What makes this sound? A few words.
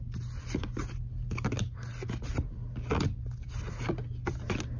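trading cards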